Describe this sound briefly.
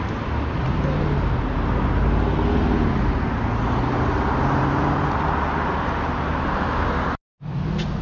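Steady road traffic at a city junction.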